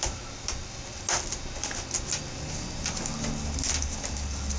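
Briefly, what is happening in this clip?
Scattered light clicks and taps of a small Phillips screwdriver and fingers working screws out of a netbook's plastic screen bezel, irregular and about ten in all.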